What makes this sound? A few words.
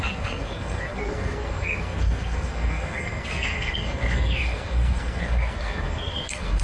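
bird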